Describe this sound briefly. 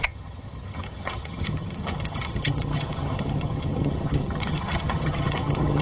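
Mountain bike riding fast down a dirt forest trail, heard from a camera mounted on the rider or the bike: tyre rumble over dirt and leaves, wind on the microphone and a steady rattle from the bike. Several sharp knocks come through it.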